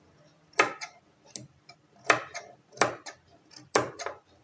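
Large steel tailor's shears snipping small notches into a sewn kurti neckline seam: about five sharp snips, roughly one every three-quarters of a second.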